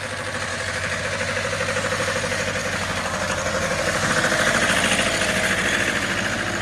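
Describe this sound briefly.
Small three-wheeled utility truck's diesel engine running cold and smoking, first at a steady idle.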